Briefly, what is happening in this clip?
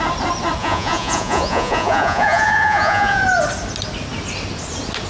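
A chicken calling.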